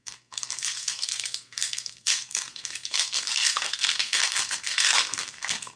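The wrapper of an Upper Deck SP Authentic hockey card pack being torn open and handled: a continuous run of crinkling and crackling, with its sharpest crackles about two and a half seconds in and again around five seconds in.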